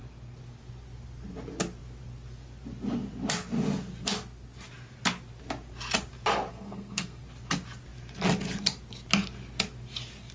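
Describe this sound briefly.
Small neodymium magnet balls (Neocube) clicking and snapping together as they are pressed into blocks and stacked, in irregular sharp clicks and short rattling clusters.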